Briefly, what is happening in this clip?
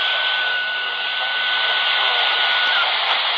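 Magnum 1012 handheld CB radio on 27.555 MHz hissing with open-channel static from its speaker.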